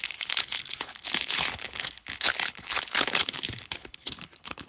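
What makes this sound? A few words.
card pack wrapper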